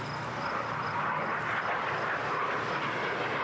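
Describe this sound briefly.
Jet noise from a BAE Hawk T1 flying past.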